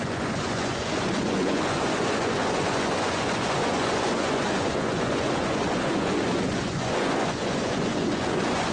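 Freefall wind rushing over a skydiving camera's microphone: loud, steady noise with no tones, dipping briefly about seven seconds in.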